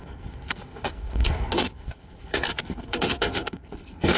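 Steel handwheel parts (washers, spacer, micrometer dial and ball-handle) clinking and clicking as they are fitted onto the milling machine's table screw. There is a scatter of light metallic clicks, a quick run of them about three seconds in, and a sharper click near the end.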